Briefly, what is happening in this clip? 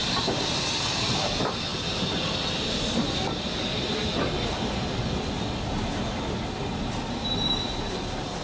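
A steam locomotive letting off a strong hiss of steam as the train moves off.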